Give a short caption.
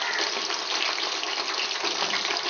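Chicken pakoras deep-frying in hot oil in a metal kadai: a steady bubbling sizzle with fine crackling.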